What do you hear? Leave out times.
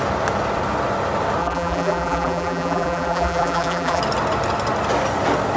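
Steady mechanical hum of kitchen ventilation.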